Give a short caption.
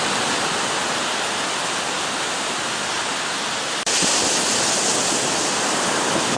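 Steady rushing wind noise with no distinct events.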